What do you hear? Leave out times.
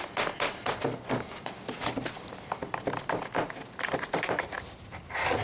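Lead came and glass pieces of a leaded stained-glass panel being pried and pulled apart with pliers: irregular runs of sharp clicks, snaps and crinkles of soft metal and glass.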